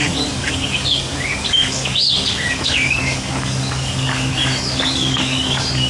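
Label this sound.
songbird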